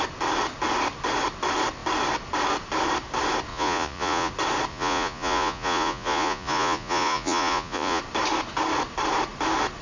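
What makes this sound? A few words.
rhythmic noise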